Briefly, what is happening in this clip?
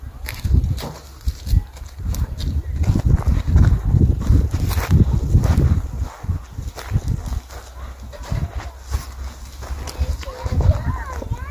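Irregular footsteps crunching over dry, stony ground as someone walks, over a constant low rumble on the microphone.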